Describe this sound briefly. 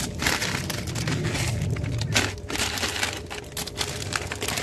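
Plastic instant-noodle packets crinkling as they are handled and emptied into a pot, with irregular sharp crackles.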